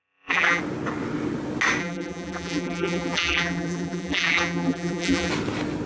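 Small plastic cups being set down one by one on a hard floor for a cat's shell game: four sharp clacks a second or so apart, then a couple of softer taps, over a faint steady hum.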